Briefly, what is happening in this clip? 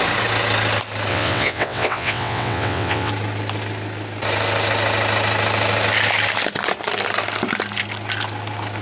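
A car engine runs at idle while its tyre rolls over plastic toy cars, with many sharp cracks and snaps of breaking plastic.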